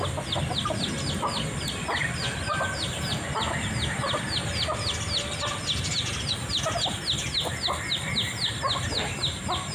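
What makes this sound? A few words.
chickens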